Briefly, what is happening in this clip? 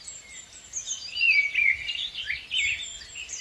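Birds chirping and singing.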